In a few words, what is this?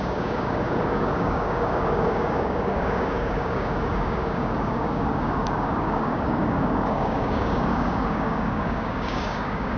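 vehicle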